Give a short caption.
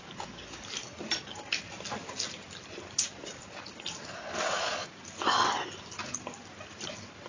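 Close-up chewing of hand-eaten rice and curry: soft wet mouth clicks and smacks.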